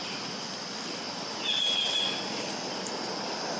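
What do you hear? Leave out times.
Steady high-pitched insect drone in the trees.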